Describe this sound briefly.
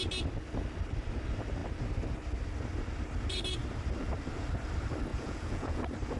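Wind buffeting the microphone and road rumble on a moving motorbike in traffic, a steady unbroken roar.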